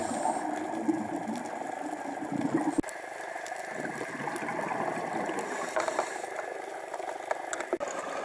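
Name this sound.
scuba bubbles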